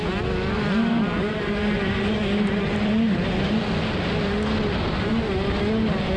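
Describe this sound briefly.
125cc two-stroke motocross bike engine at racing revs, heard from the rider's onboard camera. It is held high and steady, with short dips and surges in pitch as the throttle is worked, over a constant rushing noise.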